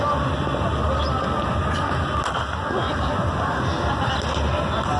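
Steady low outdoor rumble with one sharp crack about two and a half seconds in, a cricket bat hitting the ball, and a fainter knock near the end.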